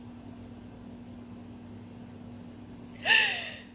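A woman crying, letting out one loud sobbing gasp about three seconds in. Its pitch rises and then falls, and it sits over a steady low hum.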